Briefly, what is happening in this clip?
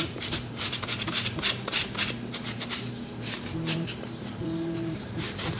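A cloth rubbing mineral oil into a wooden spoon.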